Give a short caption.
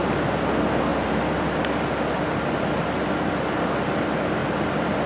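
Steady rush of running river water, an even noise with no rise or fall.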